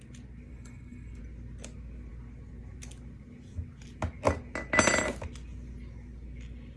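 Roller skate wheel knocked against a metal bearing tool: scattered small clicks, a few sharp knocks about four seconds in, then a quick rattle of metallic clinks with a ringing tone about five seconds in.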